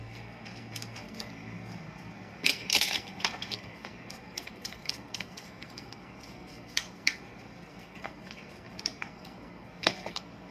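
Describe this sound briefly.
Hard plastic electric-fan parts clicking and knocking as they are handled and fitted: scattered sharp clicks.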